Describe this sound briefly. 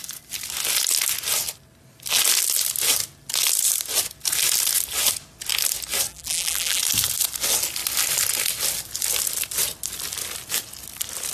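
Orange bead-filled slime being squeezed, folded and stretched by hand, crunching and crackling in irregular bursts.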